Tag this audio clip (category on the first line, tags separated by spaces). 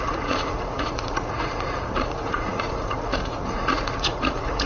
Sound effects > Human sounds and actions
foley Blue-brand human eat Blue-Snowball bacon